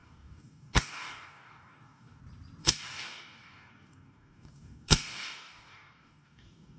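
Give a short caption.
.22 LR rifle shots from a Savage Mark II heavy-barrel bolt-action rifle.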